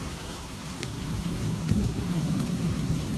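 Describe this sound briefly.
Steady rain falling.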